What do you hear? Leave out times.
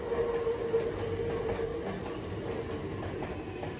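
Maroon electric commuter train running along a station platform, its wheels clattering over the rail joints.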